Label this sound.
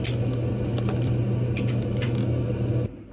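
beads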